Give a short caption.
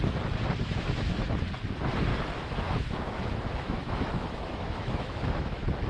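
Wind buffeting the microphone, with water rushing along the hulls of a Prindle 18.2 catamaran under sail.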